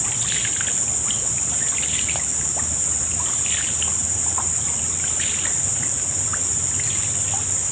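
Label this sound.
wading footsteps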